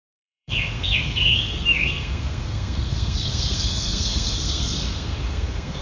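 Songbirds calling in the woods, starting abruptly under a second in. First come a few short swooping whistled notes, then about three seconds in a rapid trill of evenly repeated high notes lasting about two seconds, all faint over a low steady rumble.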